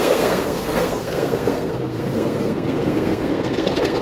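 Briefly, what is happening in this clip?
Automatic car wash spraying water and foam onto the car, heard from inside the cabin.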